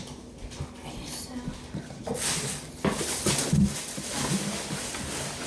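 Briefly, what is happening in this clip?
Metal spoon scooping and scraping borax powder inside a cardboard box, with the box rustling and a few light knocks.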